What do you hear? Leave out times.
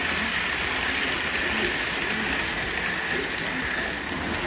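Steady rushing hiss of model trains running on the layout's track, with faint background chatter.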